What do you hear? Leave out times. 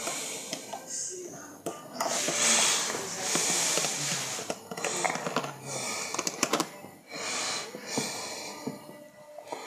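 Hands working hair out of the bristles of a paddle hairbrush: a run of short scratchy rubbing strokes, one after another.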